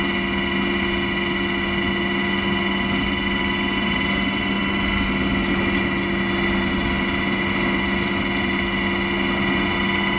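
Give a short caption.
Aircraft turbine engine running at a steady pitch, heard from on board as the aircraft taxis: a constant whine with a low hum beneath it.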